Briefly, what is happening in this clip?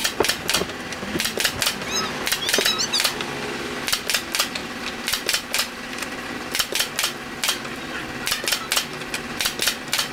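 Pneumatic nail gun firing again and again into bamboo slats: sharp clacks, often two in quick succession, in irregular runs of shots.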